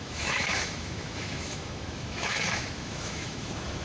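Hand scythe swinging through tall grass: two swishing cuts about two seconds apart, the first about half a second in and the second about two and a half seconds in.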